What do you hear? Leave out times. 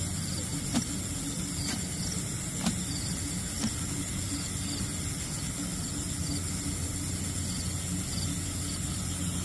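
Steady high-pitched trilling of night insects, likely crickets, over a low hum.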